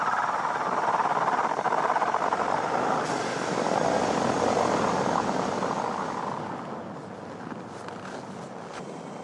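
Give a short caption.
Vehicle driving on a snow-covered road.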